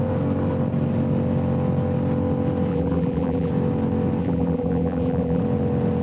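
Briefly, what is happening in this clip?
Yamaha R7's parallel-twin engine running through a Toce full-system exhaust while the bike is ridden at a steady cruise. Its note sinks slowly.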